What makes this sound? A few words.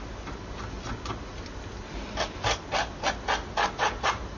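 palette knife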